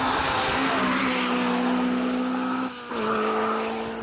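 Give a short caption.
Rally car at full throttle on a tarmac stage.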